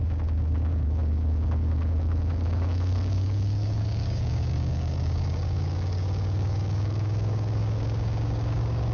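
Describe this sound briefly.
Rat-rod pickup truck's engine pulling the truck along, heard from inside the cab.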